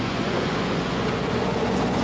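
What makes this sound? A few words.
engine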